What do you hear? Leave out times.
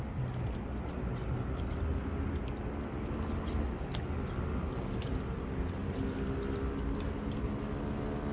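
Motorboat engine humming, growing steadily louder as the boat approaches.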